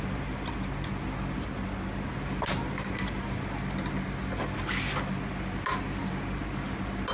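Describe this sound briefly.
Scattered sharp clicks and taps of small metal parts and hand tools being handled on a Suzuki Bandit 1200S carburetor bank during disassembly.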